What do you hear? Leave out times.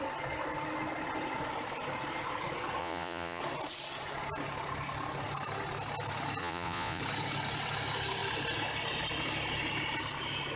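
Fire engines' diesel engines running steadily as the trucks pass slowly in a parade.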